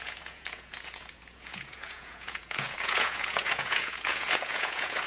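Clear plastic bag of diamond painting drills crinkling as it is handled, louder from about halfway through.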